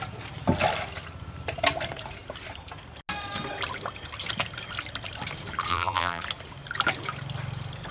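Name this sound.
rooster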